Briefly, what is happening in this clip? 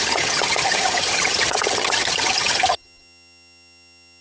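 Small headwater stream trickling and gurgling over rocks, faint, with scattered small clicks.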